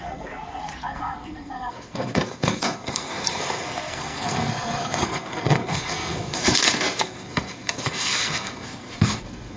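A styrofoam delivery box being opened and its packaging handled: irregular scrapes, rustles and sharp knocks, the loudest about six and a half seconds in.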